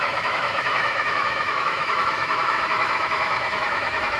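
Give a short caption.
N scale model train running along the track.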